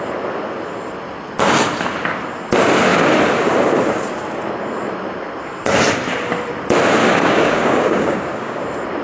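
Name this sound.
roman candle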